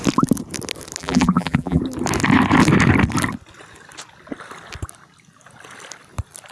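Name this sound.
water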